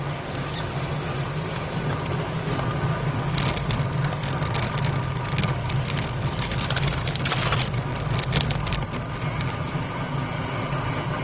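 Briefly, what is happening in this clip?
Specialized Tarmac SL7 road bike rolling along at speed.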